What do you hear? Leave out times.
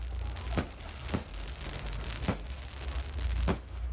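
Fireworks display: aerial shells bursting with about six sharp bangs at irregular intervals, over continuous crackling and a steady low rumble.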